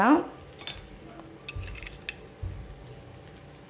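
A steel slotted spoon clinking against a steel kadai of fried rice: a few light, sharp metallic clinks spread over a couple of seconds, with two dull knocks among them.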